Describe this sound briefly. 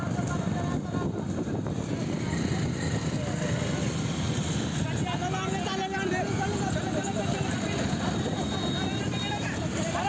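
Motorcycle engines running at riding speed with wind and road noise, heard from a moving motorcycle.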